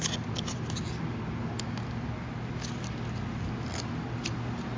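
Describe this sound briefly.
Fingers handling and flipping open a stuffed toy's folded cardboard hang tag: scattered faint crisp clicks and paper rustles over a low steady hum.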